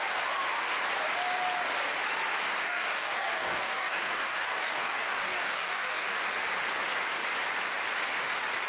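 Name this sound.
audience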